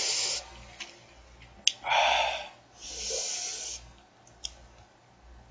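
A man breathing hard through his mouth: three breathy rushes of air about a second apart, with a couple of small clicks between them.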